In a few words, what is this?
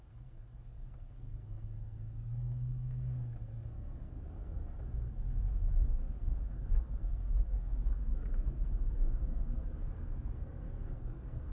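car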